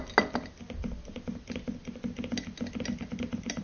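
Pump of a ceramic hand-soap dispenser being pressed over and over: a sharp click right at the start, then a quick, uneven run of small clicks. The soap is slow to come out.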